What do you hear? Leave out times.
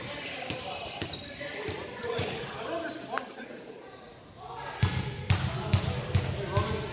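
Volleyball being played in an echoing gym: thuds of the ball being struck and bouncing on the wooden floor, sharp knocks and squeaks throughout, and indistinct voices of the players.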